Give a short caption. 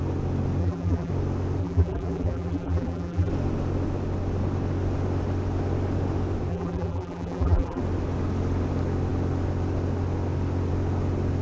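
2006 Ducati Monster 620's air-cooled L-twin engine running steadily at cruising speed, heard from the rider's seat with wind and road noise rushing past.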